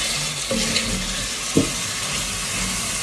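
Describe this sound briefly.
Chopped tomatoes and vegetables sizzling in a cast iron casserole pan as they are stirred with a wooden spoon, with a few light knocks of the spoon against the pan.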